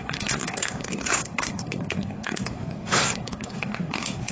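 Crinkling and crackling of a Men's Pocky snack package being handled and opened by hand, with one louder rip about three seconds in.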